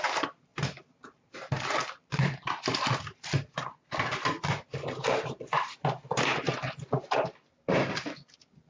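Foil trading-card packs being handled and laid out on a glass counter: irregular bursts of crinkling and rustling with short pauses between them, stopping about eight seconds in.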